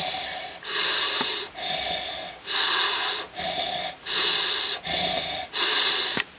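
Darth Vader-style mechanical respirator breathing: a hissing in-and-out breath repeating about every second and a half.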